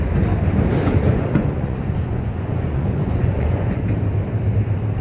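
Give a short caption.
Norfolk Southern freight train rolling past: a steady rumble of railcar wheels on the rails, with a few faint clicks.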